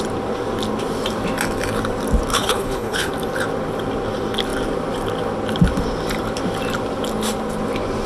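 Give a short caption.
Close-up chewing and crunching of fried battered onion rings, with small crackles and clicks of biting throughout.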